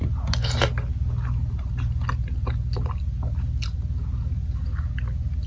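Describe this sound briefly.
Close-up chewing and mouth sounds of a person eating chicken and cooked vegetables, with scattered short clicks, over a steady low hum.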